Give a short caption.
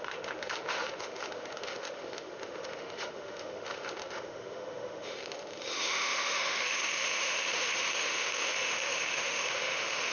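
Bacon sizzling in a hot cast-iron skillet on a cassette-gas single burner.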